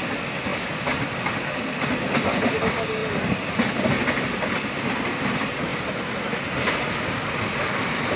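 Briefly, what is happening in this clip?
A passenger train running along the track, heard from inside the coach: a steady rumble of wheels on rails with scattered sharp clicks and knocks.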